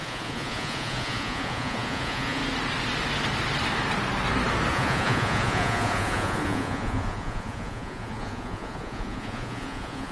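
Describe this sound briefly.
Road traffic on a rain-wet street: three vehicles swell up and fade in turn, tyre hiss over low engine hum.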